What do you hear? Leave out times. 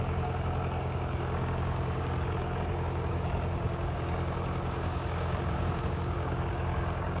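1958 Fordson Major tractor engine idling steadily.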